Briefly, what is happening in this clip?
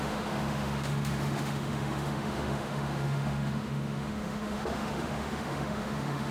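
A motorboat's engine running steadily under way.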